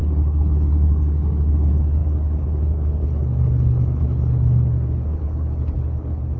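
Steady low rumble heard inside the cab of a Ram 2500 with the Cummins turbo-diesel inline-six, cruising at highway speed while towing a trailer. The engine itself is very quiet. A low hum rises in about three seconds in and fades under two seconds later.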